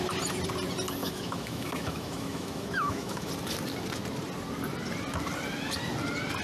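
Nylon gear pouches and a canvas duffel bag being handled: rustling with scattered clicks and knocks, the sharpest about one and a half seconds in. Near the end a faint rising whine comes in.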